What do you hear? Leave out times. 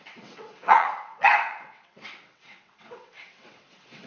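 Boston terrier barking in excited play: four sharp barks.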